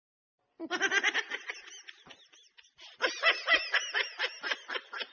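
A person laughing hard in a rapid run of 'ha-ha-ha' bursts, starting about half a second in, with a brief lull in the middle.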